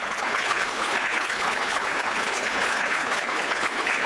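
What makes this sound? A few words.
applause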